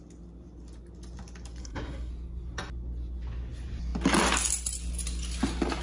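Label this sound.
keys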